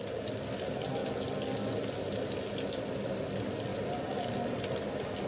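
Red palm oil with sliced onions frying in a pot, heated to bleach the oil: a steady sizzle with scattered small crackles.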